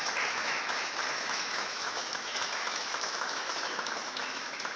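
Seated audience applauding: steady, dense hand clapping.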